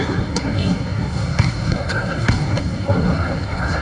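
A volleyball being struck: a few sharp slaps of hand and forearm on the ball as a rally gets under way, the loudest about two and a half seconds in, over a crowd's steady chatter.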